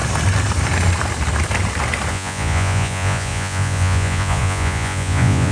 Soundscapes > Nature
Rain pattering upon leaves. The occasional sound of thunder as well. Recorded in Ohio.